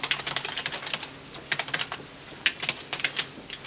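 Typing on a computer keyboard: quick, irregular key clicks with a brief pause a little past the middle.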